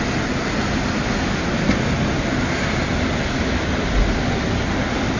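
Steady distant airport rumble and hiss with a faint low hum, and a brief low thump about four seconds in.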